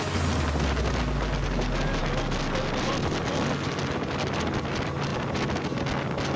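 Evinrude Fastwin twin-cylinder two-stroke outboard running steadily, pushing an inflatable dinghy along. Heavy wind buffets the microphone over the engine.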